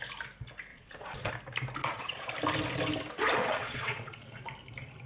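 Tap water running and splashing unevenly as a whole raw chicken is rinsed by hand in a basin.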